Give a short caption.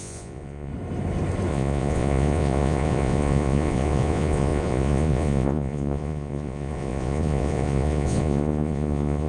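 EMD SD9 diesel-electric locomotive with its 16-cylinder 567 engine running, a steady low diesel rumble.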